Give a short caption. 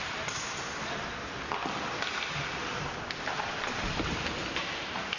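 Ice hockey play: skate blades scraping and carving the ice, with several sharp clacks of sticks and puck.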